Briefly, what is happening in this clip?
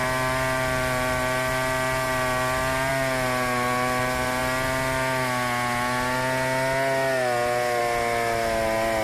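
Stihl 070 two-stroke chainsaw running at full throttle under load, ripping lengthwise along a log.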